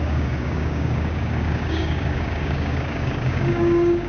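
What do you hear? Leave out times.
Steady engine and road noise heard from a vehicle driving in traffic.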